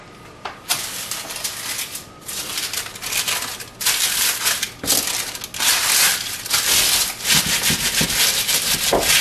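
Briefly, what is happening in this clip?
Kitchen items being handled: dishes and other things knocking and clinking as they are moved and set down.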